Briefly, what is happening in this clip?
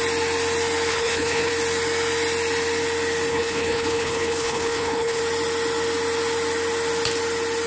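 A small electric motor whirring steadily.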